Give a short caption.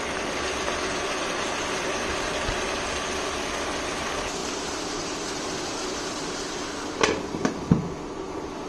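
Pan of chopped taro stems cooking on a stove.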